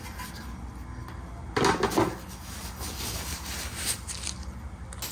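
Two short knocks about one and a half seconds in, a quarter of a second apart: the drained Ford 4R70W transmission pan and its magnet being handled.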